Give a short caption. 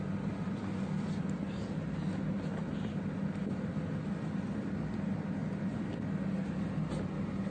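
Steady low background hum, with a few faint clicks and rustles as a cardboard phone box is handled and opened.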